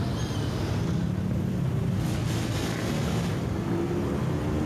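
Motorcycle engines running at low speed in slow, stop-and-go city traffic, a steady low hum with wind on the microphone.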